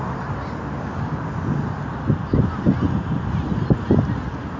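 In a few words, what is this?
car horn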